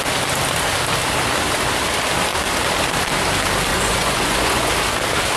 Fuyang Eco Park, 大安區 Taipei City - Rain and Frogs
In the park, Frogs chirping, Rainy Day
Zoom H2n MS+XY
Taipei City, Taiwan, 4 July 2015, 18:41